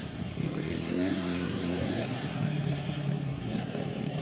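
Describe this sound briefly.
Several off-road dirt bikes riding past, their engines revving up and down, overlapping.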